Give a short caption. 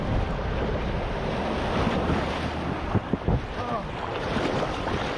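Water rushing and wind buffeting an action camera as a rider on an inner tube slides down a water slide.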